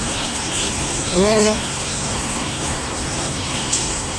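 Steady hiss of rain falling. About one and a half seconds in, a short hummed voice sound rises and falls.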